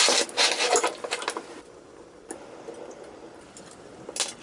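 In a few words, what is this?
metal parts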